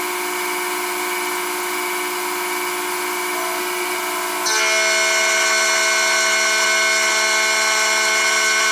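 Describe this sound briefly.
Taig 5019CR CNC mill running, its spindle and motors giving a steady many-toned whine while a single-flute 6 mm end mill mills aluminium.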